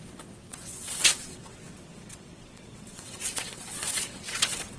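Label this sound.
paper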